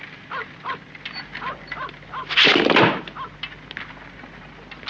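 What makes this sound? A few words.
gunshot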